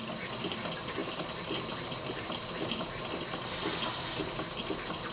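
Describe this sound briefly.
Model steam engines running on live steam from a small vertical boiler: a steady hiss with fast, light rhythmic ticking.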